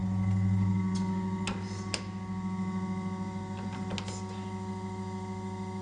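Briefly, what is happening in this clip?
A 1999 KONE hydraulic elevator setting off and travelling.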